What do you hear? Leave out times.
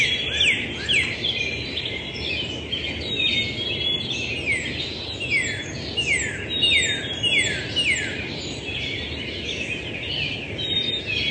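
Recorded birdsong played as the dance's soundtrack: many birds chirping in quick, downward-sliding calls over a steady background hiss.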